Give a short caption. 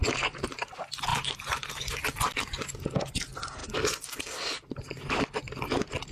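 Close-miked eating sounds: crunching, biting and wet chewing of spicy sauced seafood such as crab, shrimp and octopus, in a dense run of clicks and crackles.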